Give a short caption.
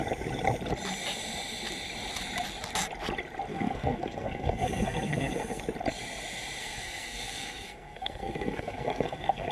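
Scuba diver breathing through a regulator underwater.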